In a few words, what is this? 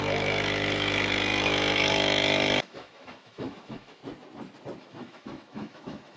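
espresso machine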